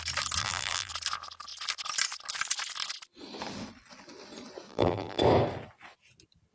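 Screwdriver backing screws out of an air-conditioner control board: a quick run of small metal clicks and scrapes, then two louder handling knocks about four and a half seconds in as the board and its parts are moved.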